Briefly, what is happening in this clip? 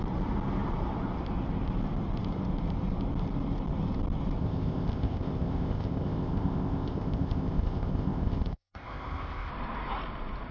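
Steady engine and tyre noise of a car driving on a road, heard from inside the cabin through a dashcam microphone.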